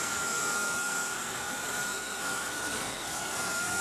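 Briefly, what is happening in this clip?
Model jet turbine engine running steadily at about 85,700 rpm on its first test run: a steady high whine over a rushing hiss.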